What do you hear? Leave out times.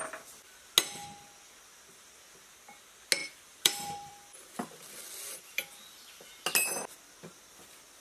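Hand tools clinking and knocking against the flywheel hub of a scrap diesel engine being taken apart, single metallic taps, some with a short ring.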